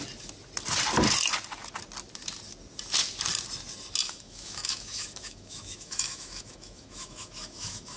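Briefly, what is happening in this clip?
Plastic parts of an old rotary dial telephone handled on a bench, with scattered clicks and taps.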